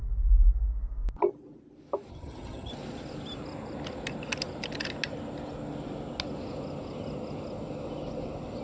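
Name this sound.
outdoor ambience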